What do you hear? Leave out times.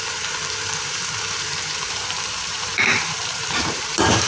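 Onion and tomato masala sizzling in oil in an aluminium kadai, a steady frying hiss.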